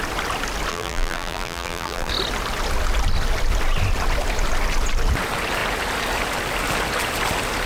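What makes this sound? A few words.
creek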